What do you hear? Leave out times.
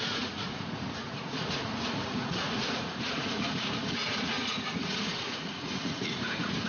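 Historic passenger coaches rolling past on arrival, a steady rumble with their wheels clicking and clattering over the rail joints.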